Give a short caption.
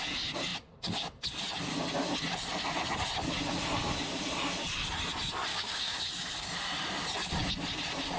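Compressed air hissing from a pneumatic tool on a coiled air hose, worked at the excavator's hydraulic filter cover. It comes in a string of short bursts.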